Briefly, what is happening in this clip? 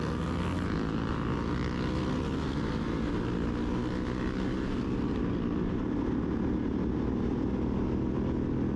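Single-cylinder engine of a Husqvarna Svartpilen 401 motorcycle running while being ridden.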